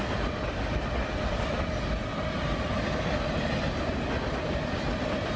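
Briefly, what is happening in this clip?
Freight train of empty potash covered hopper cars rolling steadily past close by: continuous rumble and clatter of steel wheels on the rail, with a steady ringing tone running through it.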